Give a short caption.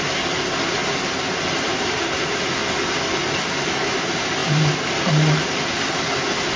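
Steady, even rushing noise of a kitchen appliance running.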